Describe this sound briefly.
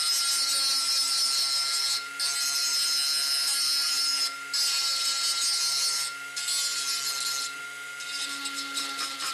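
Electric power tool running with a steady whine while a part is pressed against it in several long passes, giving a harsh high rasping hiss with short breaks.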